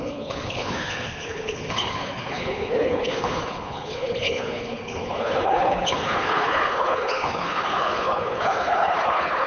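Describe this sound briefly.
Badminton rallies in an echoing sports hall: rackets strike the shuttlecock with short sharp clicks.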